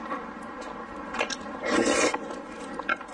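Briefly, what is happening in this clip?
Close-miked slurping of spicy noodles.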